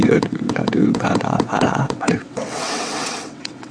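Fingertip taps on an iPad touchscreen at about four to five a second, keeping time with a man's rhythmic singing, both stopping a little over two seconds in. A short burst of hiss follows.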